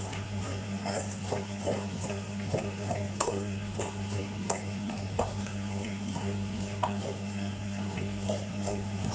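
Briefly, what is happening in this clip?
Dogs eating and drinking from bowls on a tiled floor: faint, irregular little clicks and clinks, over a steady low hum.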